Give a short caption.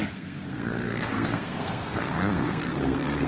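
Motocross dirt bike engines revving hard on a dirt track, the pitch climbing and dropping again and again as the riders shift and get on and off the throttle through corners and jumps.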